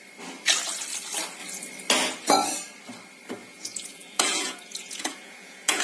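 Metal ladle stirring liquid rasam in a metal cooking pot: repeated irregular knocks and scrapes against the pot, some with a short metallic ring, over liquid sloshing.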